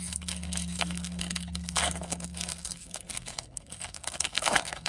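A Magic: The Gathering booster pack's foil wrapper being torn open and crinkled by hand: a dense run of crackling, with louder tears about two seconds in and near the end.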